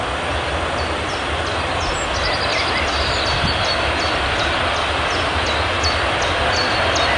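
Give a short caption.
Ryanair Boeing 737-800 jet rolling out along the runway after touchdown: a steady engine rush that grows slowly louder as the aircraft passes.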